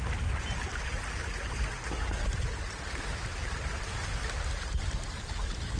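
Outdoor ambience: a low, uneven rumble with a couple of brief faint thumps.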